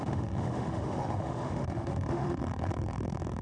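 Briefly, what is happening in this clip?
Chevrolet Camaro SS 1LE's 6.2-litre V8 pulling under full load in fourth gear, heard inside the cabin, its note climbing slowly as the revs rise from about 4,000 to nearly 6,000 rpm.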